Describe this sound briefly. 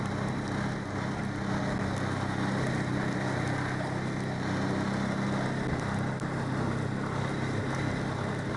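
Snowmobile engine running steadily at cruising speed, with wind noise on the microphone.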